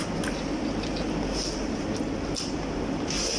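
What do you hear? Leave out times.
A person eating rice and goat meat by hand, chewing with mouth and lip sounds, with scattered small clicks and scrapes of fingers in the plate.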